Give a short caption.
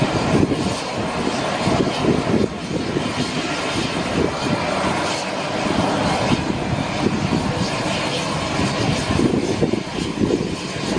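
Turbines of a parked Lockheed C-130 Hercules cargo aircraft running on the ground: a loud, steady whine over a dense rumble that does not let up.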